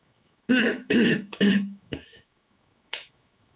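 A woman clearing her throat in three short bursts, followed by a single sharp click about three seconds in.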